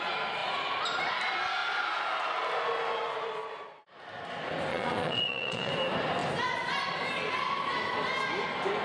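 Volleyball match audio in a gymnasium: the ball is struck during rallies, and players and spectators shout and call over it, with a hall echo. The sound fades to silence for a moment near the middle and then comes back.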